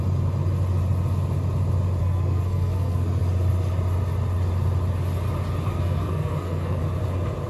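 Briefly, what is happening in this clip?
Hitachi EX200 hydraulic excavator's diesel engine running steadily under working load as the machine digs and swings.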